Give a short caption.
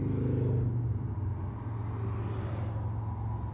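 Interstate highway traffic.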